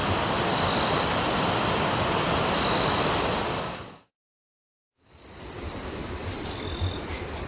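Chorus of night insects: a steady high-pitched trilling with a pulsing note beneath it. It fades out about four seconds in, drops to silence for about a second, then comes back quieter.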